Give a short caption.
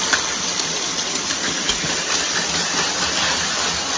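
Plarail Advance toy trains running on plastic track: small electric motors whirring steadily, with irregular light clicks from the wheels and track.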